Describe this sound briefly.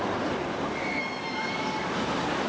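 Steel roller coaster train running on its track, a loud steady rushing roar.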